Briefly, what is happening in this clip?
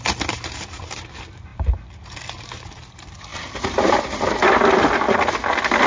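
Bagged ice cubes poured out of a plastic bag into an IcyBreeze portable air-conditioner cooler: a dense clatter of cubes tumbling into the chest.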